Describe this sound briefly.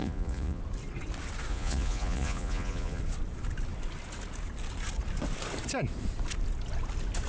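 Steady low rumble of wind and boat noise on open water, with a few sharp knocks as a plastic-mesh lobster pot is handled.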